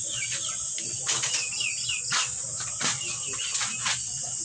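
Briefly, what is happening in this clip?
Small birds chirping in quick runs of short falling peeps over a steady high insect drone, with scattered sharp clicks and knocks.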